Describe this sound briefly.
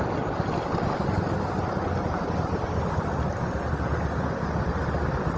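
Steady rush of wind and road noise from a mountain bike ride through slow traffic, with car and motorcycle engines running around it.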